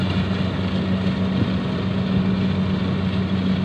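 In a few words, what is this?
combine harvester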